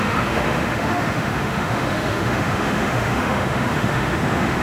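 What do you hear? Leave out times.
Fire engine idling under many people's voices talking at once, in a steady, busy mix.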